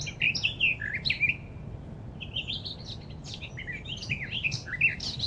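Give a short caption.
A songbird singing long phrases of rapid, high twittering notes.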